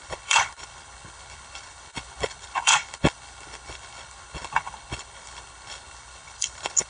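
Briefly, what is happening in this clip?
Four sharp clicks and taps of a miniature plastic taiyaki pan being handled, its hinged lid closed and the pan set down on a plastic toy table; the first two clicks are the loudest.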